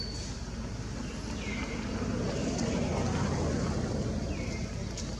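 Low motor-vehicle rumble that swells and fades around the middle, with a short falling call, likely a bird's, heard twice.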